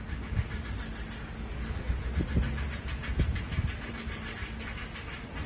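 Outdoor ambience: an uneven low rumble, like wind buffeting the microphone, over a steady low hum.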